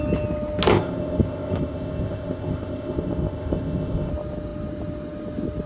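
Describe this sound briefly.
ICE 3 (class 406) high-speed train at a platform.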